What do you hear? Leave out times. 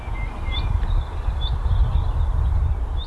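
Small birds chirping and twittering, many short calls throughout, over a loud, unsteady low rumble.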